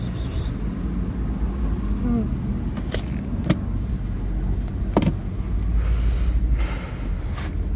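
Plastic pet carrier being handled: three sharp clicks as its grille door is shut and latched, over a steady low rumble. A kitten mews briefly at the start.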